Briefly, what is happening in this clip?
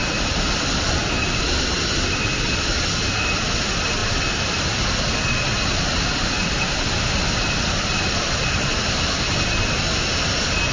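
Banyumala twin waterfall pouring into its plunge pool: a steady, unbroken rush of falling water.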